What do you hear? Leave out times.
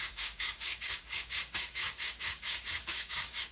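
Long thin X-Acto knife blade sawing back and forth through a 3/4-inch polystyrene foam sheet.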